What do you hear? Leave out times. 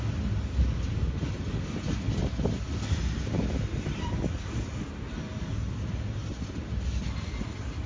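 Norfolk Southern freight train rolling past steadily: a continuous low rumble of car wheels on the rails, with scattered clacks.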